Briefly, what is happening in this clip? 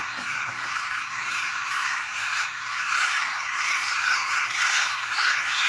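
A large flock of demoiselle cranes calling overhead in flight.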